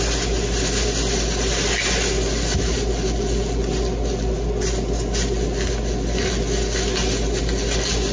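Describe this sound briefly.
Plastic bag rustling and crinkling as it is handled.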